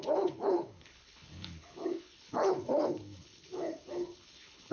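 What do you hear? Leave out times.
Great Pyrenees barking at a window on guard duty: short, deep woofs in irregular runs, several in quick succession at a time, with brief pauses between runs. This is alert, territorial barking at something outside.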